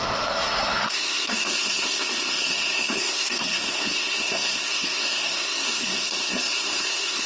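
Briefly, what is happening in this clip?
Bitter melon stir-fry sizzling in a nonstick frying pan, with a silicone spatula scraping and tapping against the pan as it is stirred, scattered clicks over a steady frying hiss.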